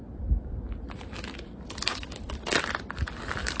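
Clear plastic zip-top bag crinkling as it is handled, a run of short crackles starting about a second in.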